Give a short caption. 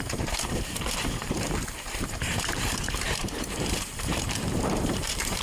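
Wind rushing over a GoPro's microphone, with knobby tyres on a dry dirt trail and a downhill mountain bike's chain and frame rattling over bumps at speed.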